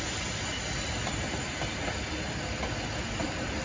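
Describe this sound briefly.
An EP2DM electric multiple unit passing close by, with the steady noise of its wheels running on the rails.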